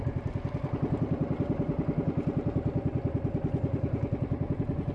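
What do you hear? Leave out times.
Engine of an outrigger fishing boat (bangka) running steadily under way, with a rapid, even pulse.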